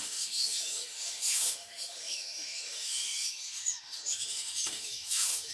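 Many small caged songbirds chirping and twittering together, with two short rasping hisses, one about a second in and one near the end.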